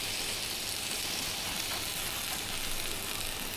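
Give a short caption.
Chicken breasts sizzling on a hot grill.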